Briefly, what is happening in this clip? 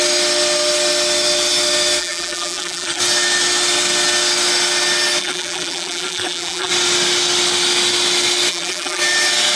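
CNC router cutting a board panel: the spindle runs with a steady whine over the rush of the cut and the dust-extraction suction, at an even level throughout.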